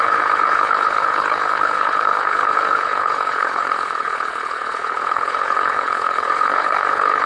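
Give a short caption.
Powered paraglider's paramotor engine and propeller running steadily in flight.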